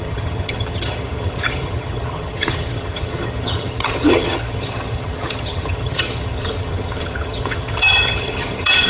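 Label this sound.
cutlery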